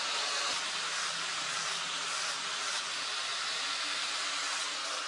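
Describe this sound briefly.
Angle grinder with an abrasive disc grinding a forged steel spear blade: a continuous high grinding hiss over a faint steady motor whine.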